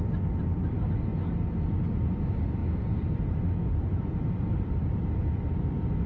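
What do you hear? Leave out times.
Airliner cabin noise on final approach.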